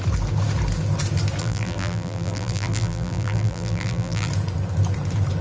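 Eggs frying in oil in a nonstick pan, a steady sizzle with scattered sharp pops and crackles.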